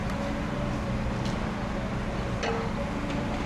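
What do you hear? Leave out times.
Steady low rumble with a faint steady hum from a train standing at the platform with its engines running.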